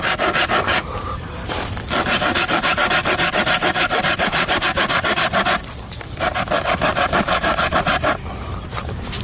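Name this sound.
hatchet and saw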